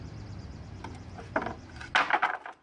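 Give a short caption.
Sandpaper rubbed by hand over a painted, weathered fence-board sign to scuff and distress the finish.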